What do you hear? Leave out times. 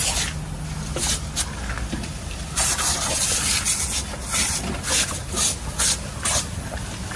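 A garden hose jet spraying, with irregular bursts of splashing and spattering as dogs bite and snap at the stream.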